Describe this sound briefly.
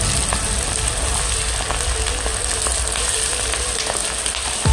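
Sliced onions sizzling as they fry in hot mustard oil in a wok-style pan, being browned lightly. A wooden spatula stirs them, with scattered light knocks and scrapes against the pan.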